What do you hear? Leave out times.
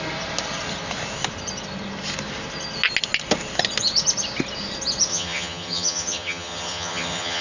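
Small birds chirping faintly.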